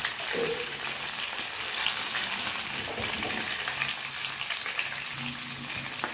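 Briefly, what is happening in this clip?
Chicken pieces sizzling steadily as they shallow-fry in hot oil in a nonstick frying pan, with small scrapes and taps of a spatula lifting the pieces out.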